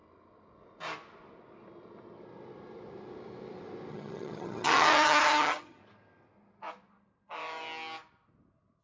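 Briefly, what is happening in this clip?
Heavy truck's air horns blasting as it drives past.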